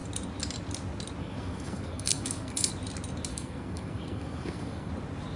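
Metal climbing hardware, carabiners and quickdraws, clinking in a scattered run of light clicks, with two louder clinks about two and two and a half seconds in, over a steady low background hum.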